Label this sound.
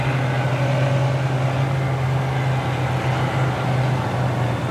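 truck engine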